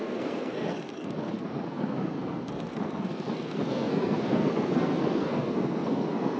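Strong wind buffeting the microphone, over steady surf breaking on the beach.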